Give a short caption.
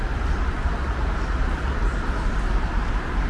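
Steady city street traffic noise: a constant low rumble of vehicles with an even hiss over it, no single event standing out.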